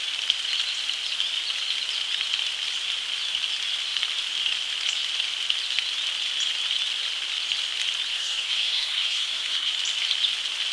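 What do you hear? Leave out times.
Steady rain falling on the surface of a pond, an even hiss of countless small drops.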